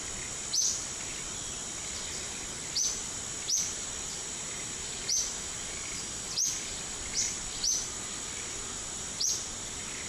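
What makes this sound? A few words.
chirping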